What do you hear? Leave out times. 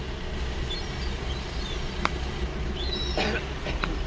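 Gulls calling as they fly overhead.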